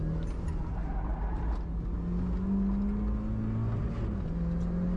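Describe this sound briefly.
Turbocharged 1.6-litre four-cylinder engine of a 1990 Mazda Miata pulling hard, heard from inside the cabin, its note rising and falling over and over as the throttle is worked through tight turns. Tyres squeal at times.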